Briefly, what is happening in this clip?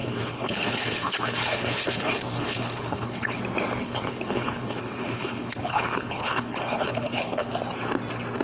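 Close-miked crunching of a mix of powdery shaved ice and crushed ice being bitten and chewed: irregular soft and hard crunches with sharp crackles.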